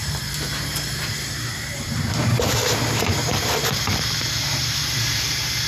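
Phone handling noise: a cluster of sharp clicks and knocks as the phone is set down and propped on the kitchen counter. Under it runs a steady hiss and low hum.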